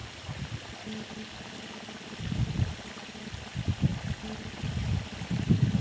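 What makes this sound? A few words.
wind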